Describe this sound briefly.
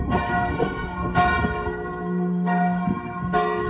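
Church bells ringing the death knell (glas): bell 1 swinging in full peal with single strokes tolled on bell 3, telling of a death and a coming funeral.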